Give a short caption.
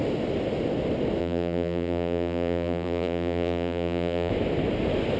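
Ocean surf washing through shallow water, waves breaking and foaming in repeated surges, with low rumble of wind on the microphone.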